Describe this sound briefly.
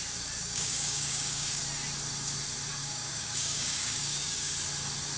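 Paper mosquito coil production line machinery running.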